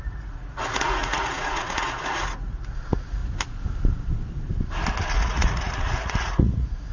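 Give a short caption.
Electric arc welding on sheet steel.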